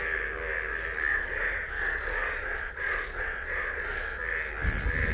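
An animal calling in a steady rhythm, about two calls a second.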